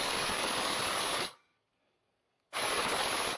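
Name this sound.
airsoft gun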